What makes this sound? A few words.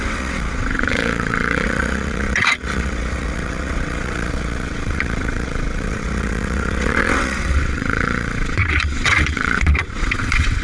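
motorcycle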